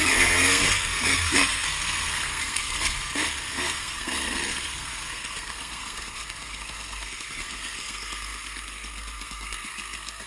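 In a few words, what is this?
dirt bike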